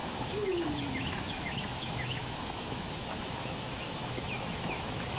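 Tennessee Walking Horse walking on grass with a plastic tarp draped over its neck, the tarp rustling steadily as it moves; short high chirps throughout and a brief low falling sound about half a second in.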